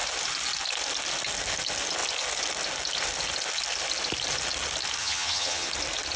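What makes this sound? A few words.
frying oil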